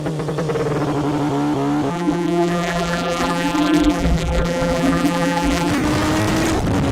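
Kawasaki Ninja ZX-6R's stage-3 tuned inline-four engine accelerating hard at full throttle. The note climbs steeply, drops at an upshift about four seconds in, then climbs again, with another small drop near seven seconds.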